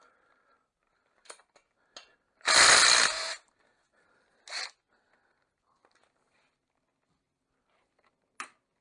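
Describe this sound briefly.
A cordless power tool running in short bursts as it spins the 15 mm cylinder-head nuts off a VW 1600 dual-port air-cooled engine. There are about six bursts.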